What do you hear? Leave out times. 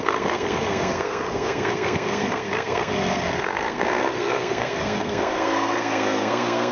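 Sport quad (ATV) engine running on the move.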